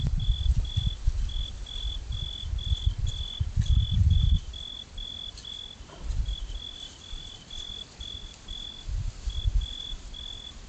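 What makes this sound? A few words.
cricket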